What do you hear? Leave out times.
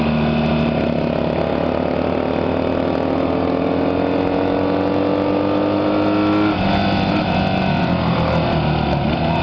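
Vintage racing motorcycle engine at full throttle, heard from on board. Its pitch climbs steadily and drops back several times at each gear change, over a steady rush of wind.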